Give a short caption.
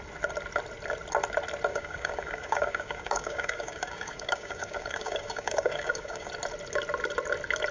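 Running water trickling steadily, with many small irregular drips and splashes.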